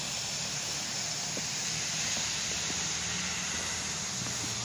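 Steady outdoor background noise: a low rumble under an even hiss, with no distinct events standing out.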